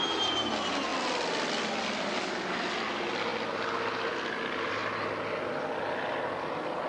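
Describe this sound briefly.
Grumman F-14 Tomcat jet and Grumman F-7F Tigercat twin piston-engine fighter flying past together in close formation.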